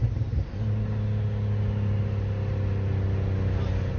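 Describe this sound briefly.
The turbocharged 3.5-litre V6 of an Infiniti G35, heard from inside the cabin. It cruises steadily.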